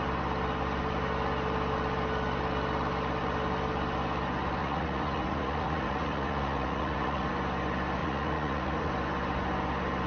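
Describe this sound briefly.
Zetor 7011 tractor's 3.6-litre four-cylinder diesel engine running steadily at a constant pitch while the tractor drives along the road, heard from the driver's seat.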